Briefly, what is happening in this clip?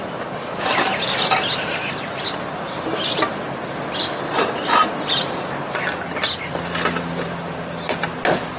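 Hand work on roof ridge capping: scattered knocks, scrapes and clinks of ridge cap tiles and mortar being worked.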